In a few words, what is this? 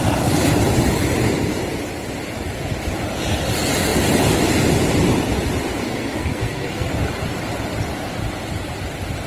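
ocean waves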